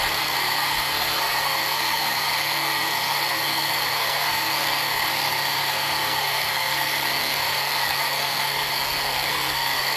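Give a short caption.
Simulated Detroit Diesel 3-71 two-stroke diesel engine sound from a Lego model engine, running steadily at an even speed with no revving.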